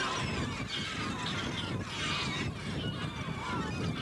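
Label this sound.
gull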